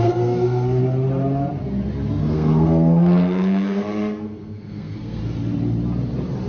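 Vintage car engine accelerating, its revs climbing in a rising whine-like pitch that is loudest about three seconds in. It drops away sharply about four seconds in, then a lower, steadier engine sound carries on.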